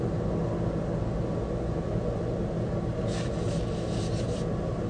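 Steady low background hum. About three seconds in comes a brief cluster of crinkles lasting about a second, from the plastic shrink-wrap of a sealed vinyl LP being handled.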